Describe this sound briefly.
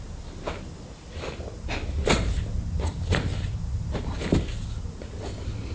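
A few sharp cracks from the spinal joints as the upper back is pressed by hand, coming at irregular intervals.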